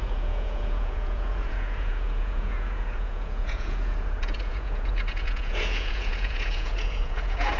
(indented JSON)
{
  "title": "Beermannstr., Berlin, Deutschland - preparation for demolition",
  "date": "2015-03-25 10:40:00",
  "description": "trees, ponds, gardens and allotments have vanished. workers prepare a house for demolition. the space is required by the planned motorway / Autobahn A100.\n(Sony PCM D50, DPA4060)",
  "latitude": "52.49",
  "longitude": "13.46",
  "altitude": "39",
  "timezone": "Europe/Berlin"
}